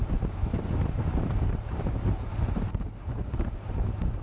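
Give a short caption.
Wind buffeting the microphone of a GoPro mounted on a moving road bicycle: a loud, steady low rumble.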